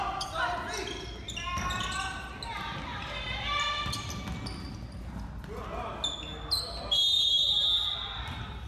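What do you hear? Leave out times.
Basketball game in a gym: a ball bouncing on the hardwood court and indistinct voices echoing in the hall.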